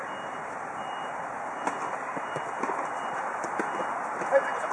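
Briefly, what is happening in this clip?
Futsal game in play.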